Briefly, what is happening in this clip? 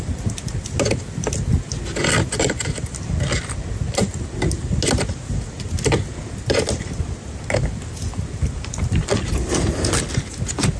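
Scattered small metallic clicks and clinks as wire is twisted with multitool pliers to bind a cane hoop to a stick-wall window frame, with irregular light taps of the hoop against the sticks.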